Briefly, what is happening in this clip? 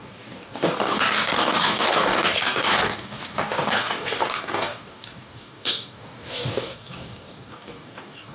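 Close-up eating sounds.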